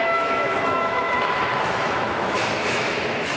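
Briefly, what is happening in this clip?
Ice hockey game sounds in an indoor rink: voices, with sticks and the puck clacking and banging against the boards.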